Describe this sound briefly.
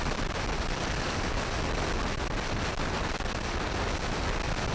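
Loud, steady wind buffeting the microphone of a camera on a moving Vespa GTS scooter, with the scooter's running and road noise mixed in.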